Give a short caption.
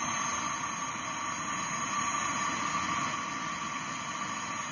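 Kingtech K-70G4 model jet turbine running on the ground in an RC F-15, a steady high whine whose tones climb slowly in pitch as it spools.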